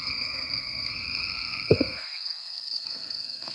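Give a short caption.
Steady night chorus of crickets and frogs, an even high-pitched drone.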